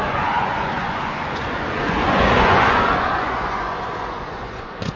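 Road traffic going past: tyre and engine noise that swells to a peak about two and a half seconds in and then fades away.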